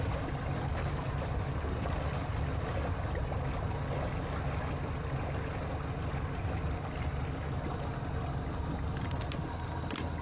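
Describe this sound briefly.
Steady low rumble and wash of a small boat on the river.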